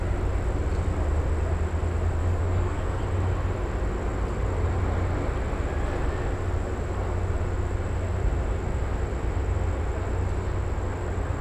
Soundscapes > Urban
250823 100823 PH Harbour from a hill
Harbour from a hill. (Take 1) I made this recording in the morning, from a hill located near the harbour of Calapan city (Oriental Mindoro, Philippines). One can hear the hum of the harbour, with machines and distant voices, as well as insects, birds, and some wind at times. Recorded in August 2025 with a Zoom H5studio (built-in XY microphones). Fade in/out applied in Audacity.